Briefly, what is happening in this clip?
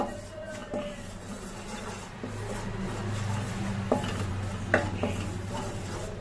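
Spatula scraping and knocking against a non-stick kadhai while stirring dry flour, with a few sharper taps on the pan. The flour is being dry-roasted for a white sauce.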